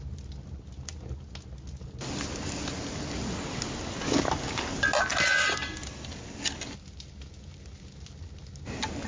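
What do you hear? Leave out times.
Hinged wire grill basket of mushrooms and metal utensils clinking as they are handled off the coals: several sharp metallic clinks with brief ringing, over a steady sizzling hiss from the hot mushrooms.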